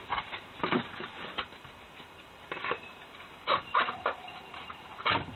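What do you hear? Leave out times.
Irregular crackles, clicks and rustles of a foil-lined Tetra Pak carton being cut open with a table knife and flattened by hand.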